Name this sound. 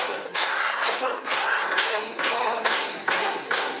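crowd clapping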